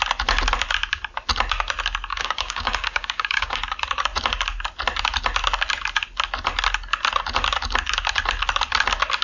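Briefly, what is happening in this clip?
A stock Anne Pro 2 60% mechanical keyboard with Gateron Red linear switches and PBT keycaps, typed on fast and continuously: a dense run of keystrokes.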